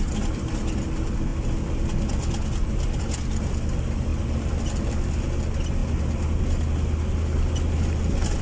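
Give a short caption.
Engine and tyre-on-road noise heard from inside a moving car's cabin: a steady low rumble, with a faint engine hum that drifts a little in pitch.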